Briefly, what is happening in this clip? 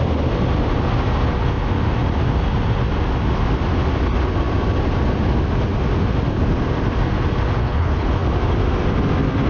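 Heavy wind rush over a helmet-mounted camera at highway speed, around 80 mph. Under it runs the steady drone of a Yamaha MT-07's parallel-twin engine cruising in sixth gear, its pitch shifting slightly with the throttle.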